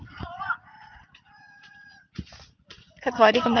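A rooster crowing in the first half, followed by people talking near the end.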